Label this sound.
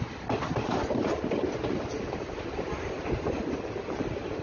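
train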